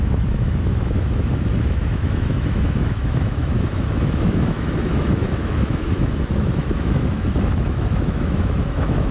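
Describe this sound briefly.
Heavy wind rushing over the microphone of a Kawasaki KLR 650 at road speed, with the bike's single-cylinder engine running steadily underneath.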